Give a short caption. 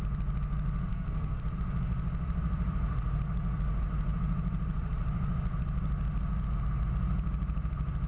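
Rail speeder's small engine idling steadily, a low, even running sound with a faint higher whine above it.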